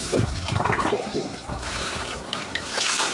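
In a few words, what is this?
water splashing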